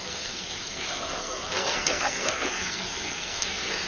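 Egg-curry gravy simmering in a frying pan: a steady, quiet bubbling hiss with a few faint pops.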